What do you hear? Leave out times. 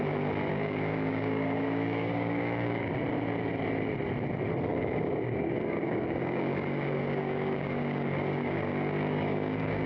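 Dirt-track stock car's race engine heard from inside the cockpit under racing load.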